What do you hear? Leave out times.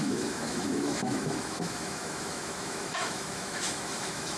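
A handful of light knocks and clicks, about five.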